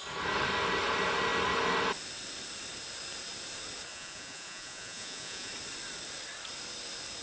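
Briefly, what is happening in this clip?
Metal lathe running under power while turning an SG iron stuffing box, the motor and gearing giving a steady whine over the hiss of the cut. The sound changes abruptly several times, as if cut between takes.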